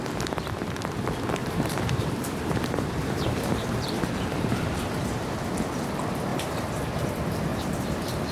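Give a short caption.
Steady rain falling on wet pavement.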